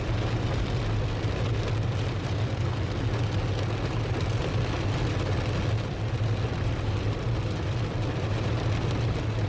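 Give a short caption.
Heavy rain pelting a moving car's windshield and roof, heard from inside the cabin over a steady low rumble of the car on the wet road.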